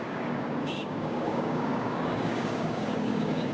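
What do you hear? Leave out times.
A truck engine running steadily.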